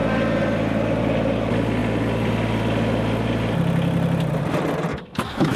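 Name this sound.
tractor engine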